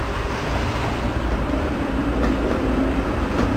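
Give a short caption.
Car driving along a snow-covered highway: steady engine hum and tyre noise.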